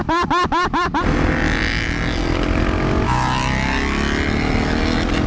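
A laugh, then a KTM motorcycle engine heard from on board, revving as the bike accelerates. It changes pitch at a gear change about three seconds in.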